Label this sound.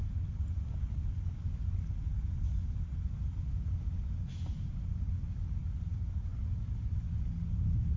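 vehicle engine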